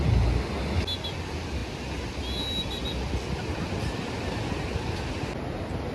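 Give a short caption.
Sea surf washing steadily on a sandy beach.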